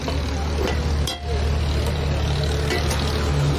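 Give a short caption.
Street-kitchen cooking ambience.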